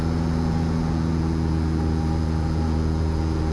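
Cessna 172 Skyhawk's piston engine and propeller droning steadily in flight, heard inside the cabin.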